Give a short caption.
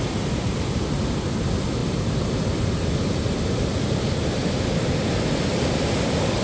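Rough surf stirred up by a passing typhoon, breaking and washing up a sandy beach.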